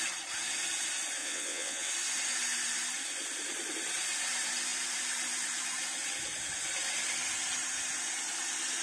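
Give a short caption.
Cordless drill running steadily, spinning a glass hole saw bit that is cutting a hole in the side of a glass jar through a plastic guide plate.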